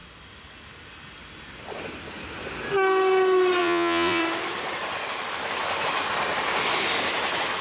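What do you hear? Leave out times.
Indian Railways express of ICF coaches running through a station at speed.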